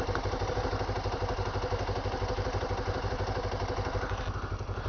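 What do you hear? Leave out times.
Kawasaki Ninja 500's parallel-twin engine idling steadily in neutral.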